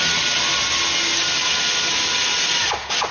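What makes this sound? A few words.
air tool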